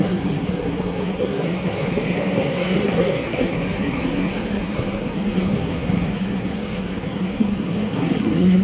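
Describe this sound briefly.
Steady mechanical hum of a running motor.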